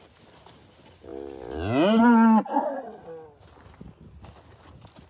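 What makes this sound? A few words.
cow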